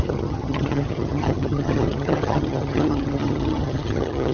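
Wind buffeting the microphone over the rumble of a vehicle riding along a rough dirt road, with a sharp knock right at the start and a louder one about two seconds in.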